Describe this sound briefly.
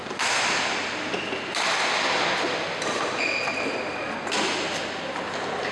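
Badminton rackets striking shuttlecocks.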